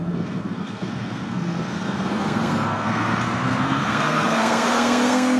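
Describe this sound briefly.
Audi A3 quattro hatchback rally car accelerating hard. Its engine note climbs and drops back at each gear change.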